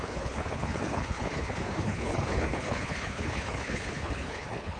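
Wind rushing over the microphone with the steady rumble and rapid clatter of train wheels on rail, heard from an open window of a moving train.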